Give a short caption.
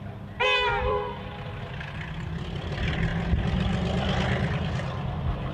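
Victorian Railways Y-class diesel-electric locomotive (Clyde-built EMD G6B with a two-stroke EMD 567C engine) running, with its engine and wagons rumbling as it draws near.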